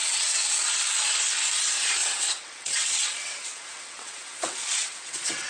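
A metal scraper blade scraping across wooden model-ship hull planking, taking off excess plastic wood putty from filled low spots. One steady scrape for about the first two and a half seconds, then a couple of short strokes around the middle, and softer handling sounds near the end.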